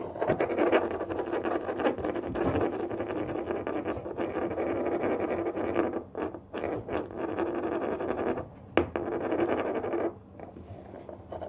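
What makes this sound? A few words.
kitten paws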